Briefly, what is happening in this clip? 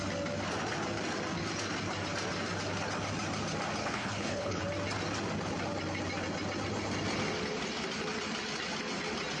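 Diesel engines of crawler excavators running steadily as they dig limestone rock.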